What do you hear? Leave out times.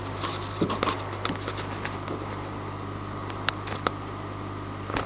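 Steady low electrical hum of running aquarium equipment.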